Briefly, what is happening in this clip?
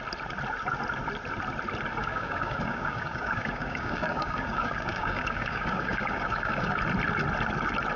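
Underwater ambience recorded on a scuba dive: a steady crackling hiss.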